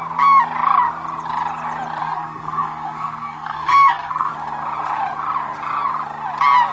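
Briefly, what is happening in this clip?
A large flock of sandhill cranes calling: many overlapping rolling, trumpeting calls.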